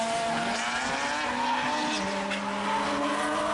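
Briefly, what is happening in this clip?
Rear-wheel-drive saloon cars drifting, among them a BMW E30 and a Mercedes 230E: engines revved hard, rising and falling again and again, while the tyres squeal as they slide through the corner.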